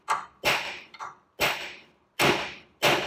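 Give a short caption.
A hammer striking a steel drift, tapping a lever along the Ferguson TED20's brake cross shaft.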